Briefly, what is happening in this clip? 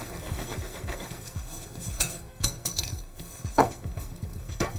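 Irregular clinks and scrapes of a metal spoon against a glass mixing bowl and a ceramic bowl as chopped cecina is mixed and spooned out, with a spatula stirring cream in a skillet.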